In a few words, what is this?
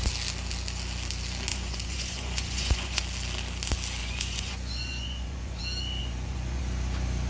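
welding arc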